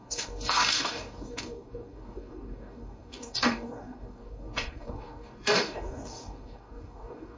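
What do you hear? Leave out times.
Samgyetang broth being ladled into a bowl: a series of short pours and splashes, with a few sharp knocks of the ladle or dish.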